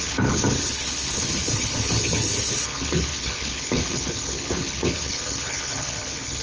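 Rice, chicken and egg sizzling in a frying pan, with a few sharp knocks of a utensil against the pan as it is stirred. The loudest knock comes about half a second in.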